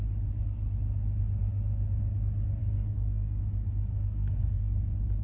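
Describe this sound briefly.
Bus engine and drivetrain running steadily while the bus drives along, heard from inside the bus as a constant low rumble.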